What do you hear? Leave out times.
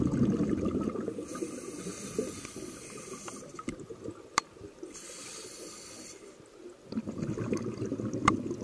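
Scuba diver's regulator breathing, heard underwater.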